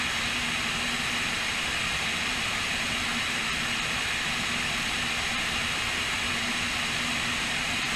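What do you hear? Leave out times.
Cessna O-2A's two Continental IO-360 piston engines and propellers droning steadily in level cruise, with a constant rush of airflow over a wing-mounted camera.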